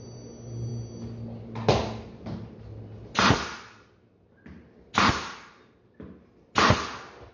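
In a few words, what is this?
nail gun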